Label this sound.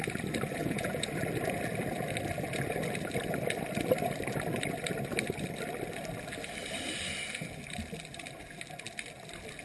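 scuba bubbles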